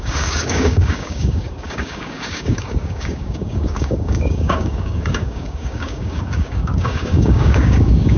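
A large black fabric sheet rustling and flapping as it is handled in a pickup truck bed, with scattered knocks and steps on the metal bed and one sharp click about halfway through.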